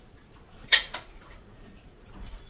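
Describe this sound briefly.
Crisp papad snapping and crunching between the teeth.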